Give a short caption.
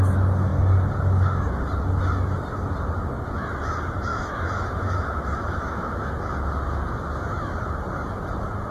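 A large flock of crows cawing together in a steady, distant din of many overlapping calls.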